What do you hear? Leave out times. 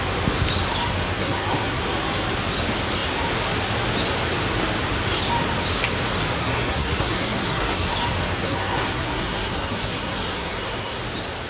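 Outdoor street ambience: a steady hiss of background noise with small birds chirping now and then.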